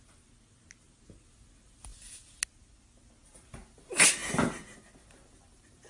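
Cat tumbling off the edge of a sofa: a short, loud burst of thumping and breathy noise about four seconds in as it falls and lands, after a faint stretch broken by one sharp click.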